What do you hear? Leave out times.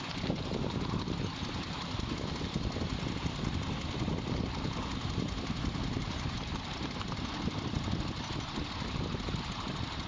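Ride-on miniature railway train running along its track, with a steady rumbling and clatter of the locomotive and the wheels on the rails.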